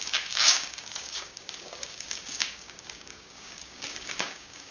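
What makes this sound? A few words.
bubble wrap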